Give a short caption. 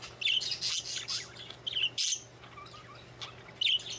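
Pet budgerigars singing.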